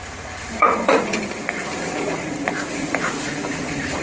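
Wooden spatula stirring and scraping a thick mashed-vegetable bhaji in a kadhai while it fries, with two sharp knocks against the pan about a second in and lighter knocks after.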